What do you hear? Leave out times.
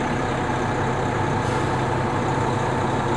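Aerial ladder fire truck's diesel engine running steadily at low speed as the truck is driven slowly, a constant low drone.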